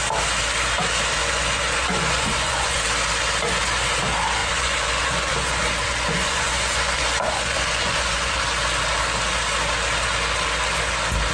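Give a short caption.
Vegetables frying with a steady sizzle in a hot pan while a wooden spoon stirs them, the spoon knocking now and then against the pan.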